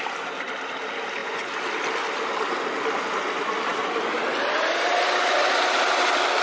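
A motorboat engine running steadily under a wash of rushing noise, heard from on board. Its hum steps up a little in pitch about four and a half seconds in.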